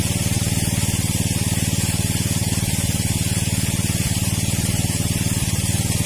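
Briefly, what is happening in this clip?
A water pump running steadily with a constant hiss of gushing water, drawing the pond down.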